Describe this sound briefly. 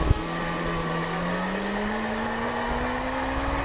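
Sport motorcycle engine under hard acceleration on a race track.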